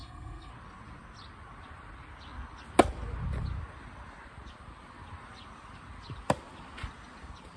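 Soft tennis rackets hitting the rubber ball in a rally: a sharp, loud pop about three seconds in, followed by a brief low rumble, then a lighter pop about six and a half seconds in.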